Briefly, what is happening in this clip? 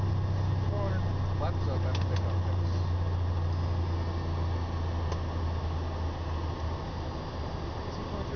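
Cockpit noise of a Hawker 800SP business jet taking off and climbing: its turbofan engines and airflow make a loud, steady drone.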